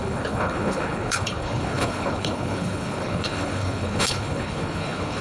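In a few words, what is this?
spoon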